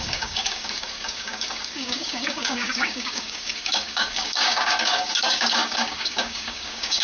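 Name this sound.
scrubbing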